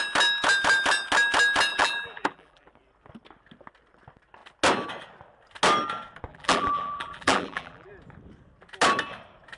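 About ten rapid shots from a lever-action rifle, each followed by the ringing of struck steel plates. After a short pause, about seven louder shotgun blasts at roughly one-second intervals knock down steel targets.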